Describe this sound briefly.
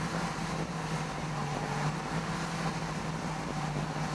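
Caterham Superlight's engine held at high revs, rising and falling over and over as the car is thrown around with its tyres spinning. Tyres squeal and skid in wavering tones throughout.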